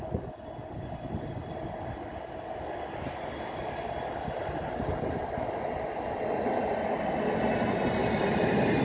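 Manchester Metrolink Bombardier M5000 tram approaching along the track and passing close by, its running noise growing steadily louder. A high whine of several tones comes in as it draws near.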